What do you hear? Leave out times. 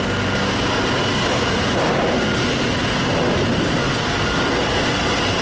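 Liebherr R9200 mining excavator travelling on its crawler tracks: its diesel engine runs steadily under a continuous clatter of the steel track shoes on the concrete floor.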